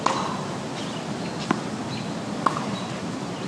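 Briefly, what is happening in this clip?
Tennis balls hit back and forth in a rally: sharp pops of racket strings striking the ball.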